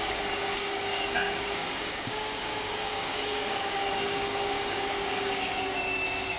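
A motor running steadily in a workshop: an even whine over a rushing, fan-like noise, with a faint click about two seconds in.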